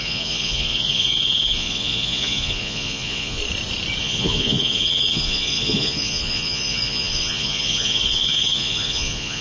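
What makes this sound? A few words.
insects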